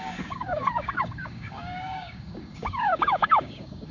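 Domestic tom turkeys gobbling: a quick run of falling notes about half a second in and another about three seconds in, with a single held, even-pitched call between them.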